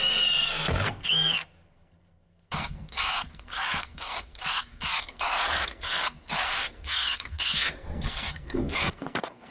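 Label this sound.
drill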